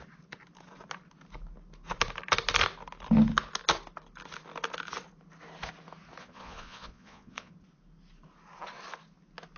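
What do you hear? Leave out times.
Hard plastic toy rifle parts being handled and fitted together: scattered clicks, knocks and rustling scrapes of plastic at an irregular pace, over a faint steady low hum.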